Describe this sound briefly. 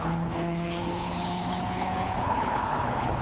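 Cars driving at highway speed: steady engine and tyre rumble.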